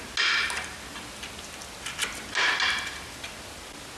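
Pebbles clacking against each other as a cat paws them out of a plant pot: a sharp clack about a third of a second in, then a few lighter clicks around two to three seconds in.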